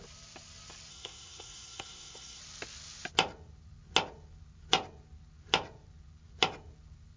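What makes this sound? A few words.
frying pan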